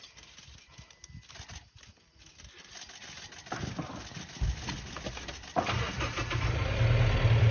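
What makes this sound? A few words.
engine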